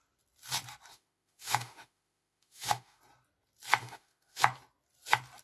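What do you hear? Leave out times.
Large kitchen knife chopping green onions finely on a wooden cutting board.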